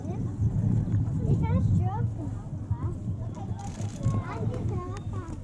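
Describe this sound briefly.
Indistinct chatter of onlookers standing at an arena rail.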